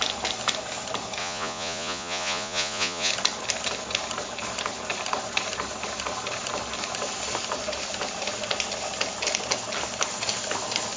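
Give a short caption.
Stuart model beam engine running steadily on live steam at a gentle speed: a continuous steam hiss with rapid, even ticking beats from the engine.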